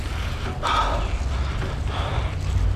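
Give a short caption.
Nukeproof Scout 290 hardtail mountain bike riding over a rooty dirt trail: a steady low rumble of tyres and wind on the microphone, with short clicks and rattles from the bike over bumps and the rider's breathing now and then.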